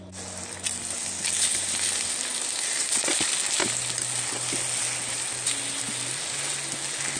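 Eggplant slices sizzling steadily in sunflower oil in a frying pan, being fried golden on both sides. A few short clicks come from the utensil as slices are turned over.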